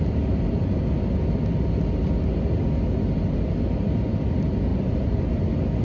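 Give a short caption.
Jet airliner cabin noise in flight.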